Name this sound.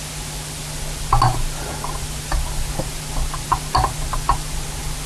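plastic model part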